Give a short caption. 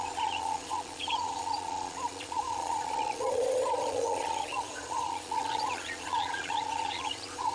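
Chorus of frogs calling, with many short repeated calls overlapping in a continuous run and higher chirps above them.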